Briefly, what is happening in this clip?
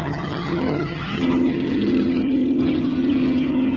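Dirt bike engine on a motocross lap, its pitch rising and falling over and over as the rider opens and chops the throttle through corners and jumps, with brief drops in level where he rolls off.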